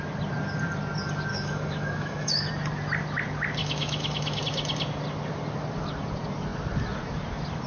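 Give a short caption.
Nightingale singing in separate phrases with pauses between: bursts of rapid trills, buzzy rattles and a long drawn-out whistle.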